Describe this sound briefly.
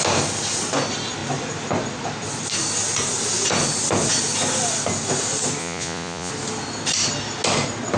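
Butcher's cleaver chopping mutton on a round wooden chopping block.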